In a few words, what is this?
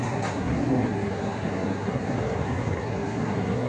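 machine hum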